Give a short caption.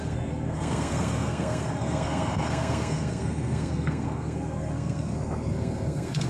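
Steady low vehicle rumble heard from inside a stopped car's cabin.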